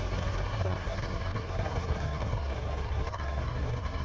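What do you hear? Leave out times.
1996 Chevy K1500's 6.5-liter turbo-diesel V8 through a 4-inch straight-piped exhaust while driving.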